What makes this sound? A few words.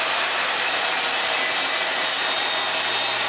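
table saw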